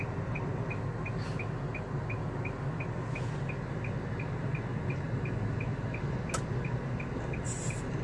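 Steady low road and engine noise inside a moving car's cabin. A faint, even ticking about three times a second runs under it, with a few brief clicks.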